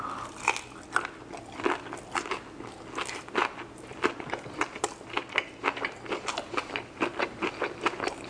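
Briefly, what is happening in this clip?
Close-miked chewing of cheese-sauced loaded fries.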